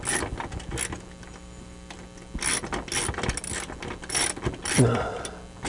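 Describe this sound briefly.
Ratcheting nut driver clicking in short runs as it backs off a nut.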